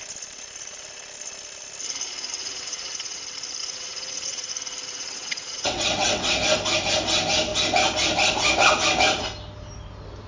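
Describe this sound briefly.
A hand file rasping back and forth across a mild-steel block clamped in a bench vise, in quick repeated strokes.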